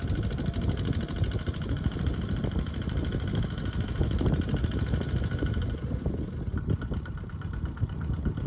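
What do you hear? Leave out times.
Single-cylinder diesel engine of a two-wheel walking tractor running hard with a fast, steady knock, its lugged wheels churning a trailer loaded with rice sacks through deep mud.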